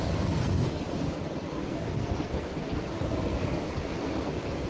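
Ocean surf breaking and washing over coastal rocks, a steady rushing noise with wind buffeting the microphone. It is a little louder for about the first second.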